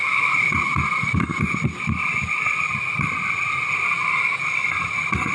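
Steady rushing of whitewater around an inflatable raft running a rapid, cut by a string of knocks and thumps, a quick burst of them a second or two in and a few more later.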